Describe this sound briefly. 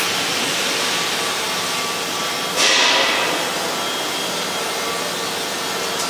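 Metalwork on a sheet-steel cone.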